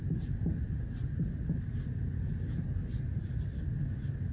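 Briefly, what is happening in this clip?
Dry-erase marker writing on a whiteboard: faint scratchy pen strokes.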